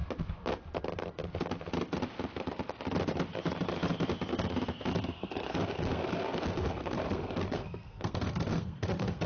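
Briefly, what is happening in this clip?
Fireworks barrage.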